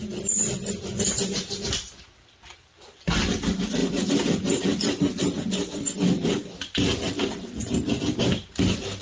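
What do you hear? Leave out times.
Small hand tool rubbing and dabbing wet acrylic paint on heavy watercolour paper: irregular scuffing strokes broken by sharp taps.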